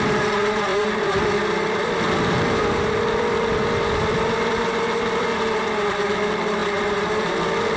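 Electric motors and propellers of a TBS Gemini FPV multirotor, heard through its onboard camera: a loud, steady buzzing whine that wavers slightly in pitch as the throttle changes.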